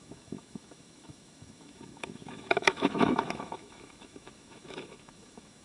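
Crackling, scraping and clicking close to the microphone, densest from about two to nearly four seconds in, with a few more clicks near five seconds.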